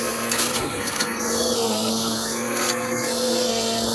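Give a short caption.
Bissell upright vacuum cleaner running on a rug: a steady motor hum that dips briefly in pitch now and then.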